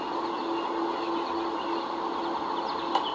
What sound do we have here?
Sound effects > Animals
birds chirping in the morning.